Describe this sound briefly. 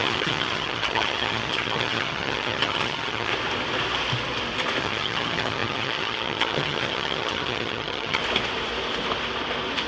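Water splashing from children swimming freestyle in an indoor pool: a steady wash of churning water with small sharp splashes scattered throughout.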